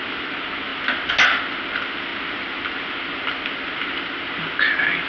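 Kitchen shears set down on a wooden cutting board, a sharp clack about a second in after a lighter click, then a few faint clicks as fingers pry at a lobster tail's shell.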